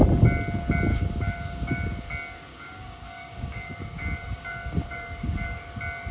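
Railway level-crossing warning bell ringing on and on, about two strokes a second, as a 721 series electric train approaches. Low, irregular rumbling is loudest at the start and eases off about three seconds in.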